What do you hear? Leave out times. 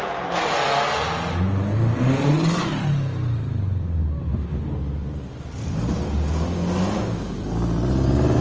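Modified Japanese performance car engines revving hard and accelerating away, one car after another, beginning with a Mazda RX-7's twin-rotor rotary. The engine note climbs and falls in repeated sweeps, with sharp crackles and pops from the exhausts between revs.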